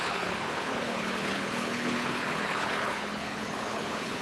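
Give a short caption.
Steady roar of a jet airliner's engines during its landing rollout, typical of reverse thrust, heard across the airfield.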